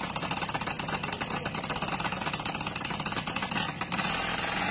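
Small motorcycle engines idling with a rapid, even putter, getting a little louder about four seconds in.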